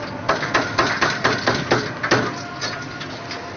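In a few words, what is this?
cleaver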